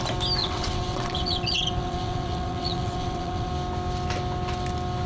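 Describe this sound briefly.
A flock of young chicks peeping in rapid, high-pitched runs, with scattered sharp clicks and a faint steady hum underneath.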